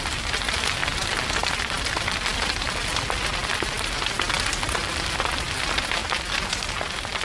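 Fire burning through grass and brush: a steady hiss with many sharp crackles and pops, starting to fade near the end.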